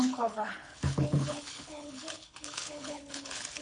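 Talking, partly a child's voice, with a short loud thump about a second in as groceries are handled.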